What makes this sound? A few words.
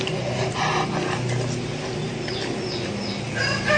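rooster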